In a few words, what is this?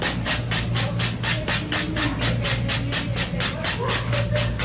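nail file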